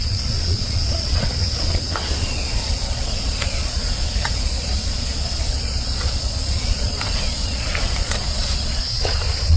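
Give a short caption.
Forest ambience.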